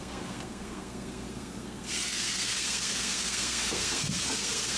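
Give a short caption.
Steak sizzling on a hot electric countertop grill.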